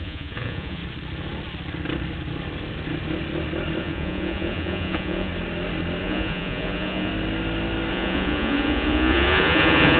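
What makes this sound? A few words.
ATV engine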